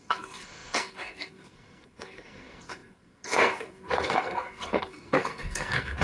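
A cardboard box of lasagna noodles being opened and handled by hand: irregular rustling and crackling with small knocks. The loudest moment comes about three seconds in, and the handling gets busier and louder near the end.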